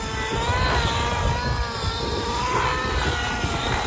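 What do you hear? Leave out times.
Gaui NX7 radio-controlled helicopter flying 3D aerobatics: a steady whine from its drivetrain and rotor whose pitch wavers up and down with each manoeuvre, with bursts of rushing noise as the blades load up in flips.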